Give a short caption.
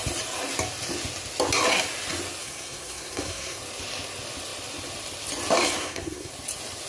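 Metal spatula stirring raw rice and urad dal in hot ghee in a pressure cooker.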